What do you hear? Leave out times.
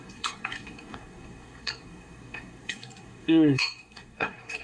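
Cutlery clinking against a plate or dish while eating, a string of sharp separate clinks.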